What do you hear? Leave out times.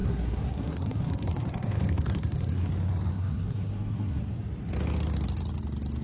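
Motorcycle convoy riding on a highway: many engines running together in a steady low rumble, with rushes of road and engine noise that swell and fade several times as bikes pass close by.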